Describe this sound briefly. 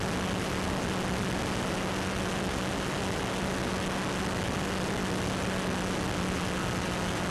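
OS .40 FP two-stroke glow engine of a model plane running at a steady high pitch, very loud and harsh from a camera mounted right beside it, over a constant rush of propeller and air noise.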